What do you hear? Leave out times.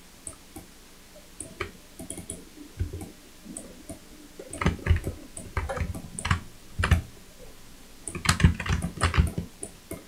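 Scattered clicks of a computer mouse and keyboard keys pressed one at a time.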